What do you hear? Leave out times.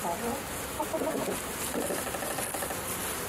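Domestic hens clucking faintly, in short runs of rapid clucks with scattered single calls between.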